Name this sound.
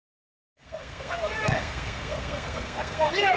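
football match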